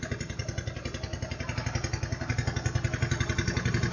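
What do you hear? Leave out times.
Yamaha Mio scooter's single-cylinder four-stroke engine running through an aftermarket Yonk Jaya muffler.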